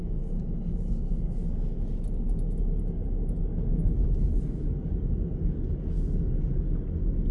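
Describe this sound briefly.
Car driving slowly.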